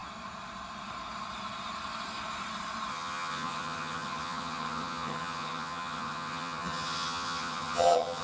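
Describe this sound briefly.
LNER A4 Pacific steam locomotive 60009 Union of South Africa moving off with its cylinder drain cocks open, hissing steadily.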